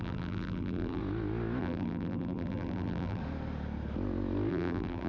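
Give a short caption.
Motocross bike engine heard close up from on board, its pitch climbing and dropping over and over as the throttle is opened and closed through the gears.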